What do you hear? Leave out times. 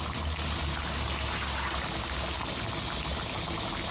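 Thick coconut-milk curry simmering in a wide metal pan, bubbling steadily with many small pops and crackles, over a low hum.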